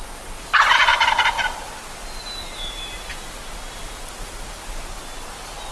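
Wild turkey gobbler gobbling once: a single rapid, rattling gobble about a second long, starting about half a second in.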